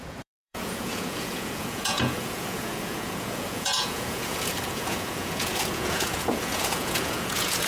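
Metal kitchenware clanking over a steady hiss: a double clink about one and a half seconds in, a loud ringing metal clang about three and a half seconds in, then lighter clinks.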